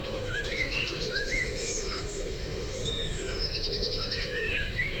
Again recorded from 4am but this time the microphone rig is on the other side of the roof facing west towards the Malvern Hills a few hundred yards away and rising to around 1000 feet at this point. The roof has another feature facing the right hand mic which seems to produce an effect visible on the computer. At 9'47" my neighbour about 30 yards away across the road comes out to collect his milk and says "Morning Birdies" which stops all the most local bird calls for a time. Around 23'00 I think that is the Muntjac trying to make itself heard.This is another experiment with overnight recordings of longer duration.
MixPre 6 II with 2 x Sennheiser MKH 8020s in a home made wind baffle.